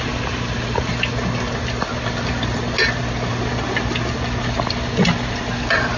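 A handful of light, sharp clicks of a metal fork against a steel pot as fryjacks are turned in hot oil, over a faint steady hum.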